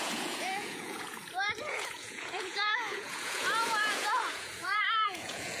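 Shallow seawater splashing and small waves breaking at the shore as a child wades and paddles about. A child's high voice calls out briefly several times over the water noise.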